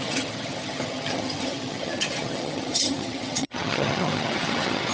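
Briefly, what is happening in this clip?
Oil sizzling steadily as fish cake hotteok fry on an oiled griddle pan, with sharp clicks of metal tongs now and then.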